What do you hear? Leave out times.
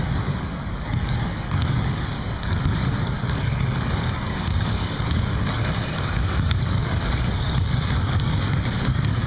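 Basketballs bouncing and being dribbled on a hardwood gym floor, with short high sneaker squeaks, over a steady low rumble.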